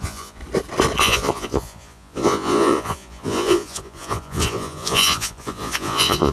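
Handling noise from a phone being pressed against and moved around a kaleidoscope's eyepiece: irregular scraping and small knocks with a brief pause partway through.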